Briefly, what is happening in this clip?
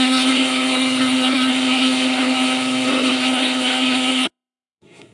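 Electric mixer grinder (mixie) blending a milkshake of milk, ice cream and sugar.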